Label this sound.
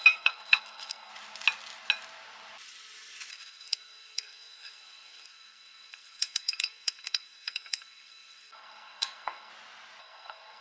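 frying pan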